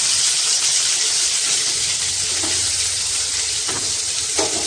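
Chicken pieces frying in hot coconut oil in a pan, a steady sizzle, with a couple of light utensil taps near the end.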